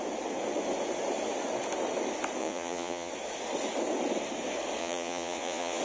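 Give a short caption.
Small waves breaking and washing up a sandy beach, a steady rushing surf that swells and eases.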